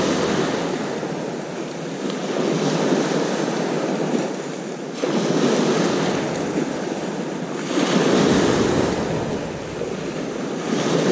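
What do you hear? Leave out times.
Small sea waves breaking and washing up a pebbly shore.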